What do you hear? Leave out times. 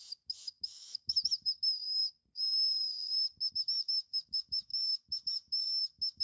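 The small built-in whistle of a RoverTac camping hatchet multitool blown over and over in short toots and a few longer blasts, giving a thin, breathy, high-pitched tone. The owner calls it a horrible whistle that does not work very well.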